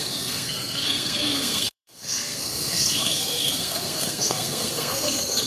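Outdoor forest ambience: a steady high insect drone with short bird chirps over it. The sound cuts out completely for a moment about one and a half seconds in.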